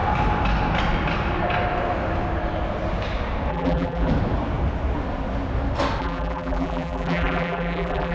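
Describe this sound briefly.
Ice hockey play in an indoor rink, heard from the stands: voices calling out over a steady hall noise.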